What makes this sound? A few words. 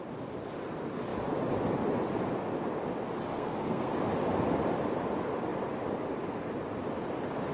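ocean waves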